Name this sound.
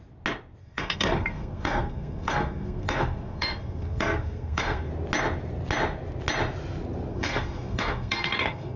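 hammer on anvil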